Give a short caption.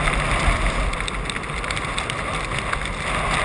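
Skis sliding through deep powder snow.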